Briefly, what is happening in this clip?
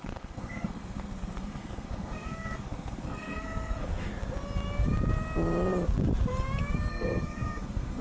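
Recorded cat meows played through computer speakers, one meow after another with short gaps.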